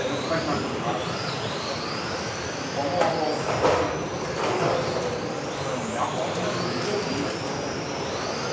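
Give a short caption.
Electric 1:10 RC touring cars racing around an indoor track, their motors giving high whines that rise and fall over and over as the cars accelerate out of corners and brake into them, with several cars overlapping. Voices murmur underneath.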